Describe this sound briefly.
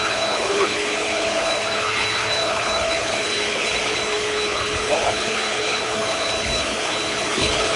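Stick vacuum with a powered brush head running steadily over carpet, with a thin high whine held over the motor noise.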